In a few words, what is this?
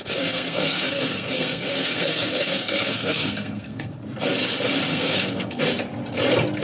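metal clinking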